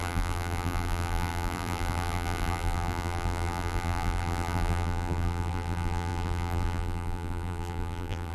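Blower fan of a 2008 GMC Acadia's climate system rushing air out of the dash vent over a low engine-idle rumble, winding down as the fan is turned to its lowest speed; the hiss fades over the second half. The speeds changing shows the newly replaced blower motor resistor working.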